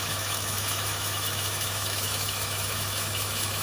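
Chopped tomato sauce simmering and sizzling in a stainless steel pan as it reduces, a steady even hiss with a low hum underneath.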